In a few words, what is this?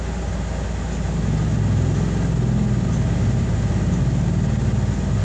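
rumble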